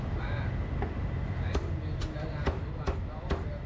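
A meat cleaver chopping roast meat on a chopping block: sharp, even chops at about two a second, starting a little under two seconds in, over a steady market rumble.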